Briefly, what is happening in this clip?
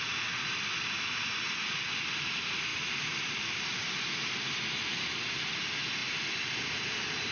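Boeing 737-400's CFM56-3 turbofan engines running at low taxi power as the jet taxis past. A steady jet roar with thin, high, steady whine tones over it.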